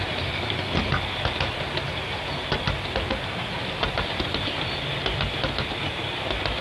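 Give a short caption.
Model freight train rolling past at speed, its wheels clicking over the rail joints in a clickety-clack, quick runs of sharp clicks over a steady rolling noise.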